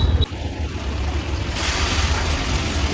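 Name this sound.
sizzling sauce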